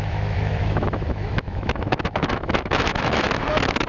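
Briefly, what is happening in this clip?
Single-engine light aircraft's propeller engine running on the ground, a steady low hum.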